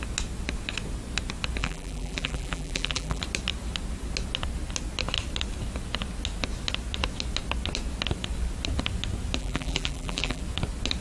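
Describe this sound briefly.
Long acrylic fingernails tapping and scratching fast on a small light-up cylinder close to a microphone: a dense, irregular patter of sharp clicks with light scratching.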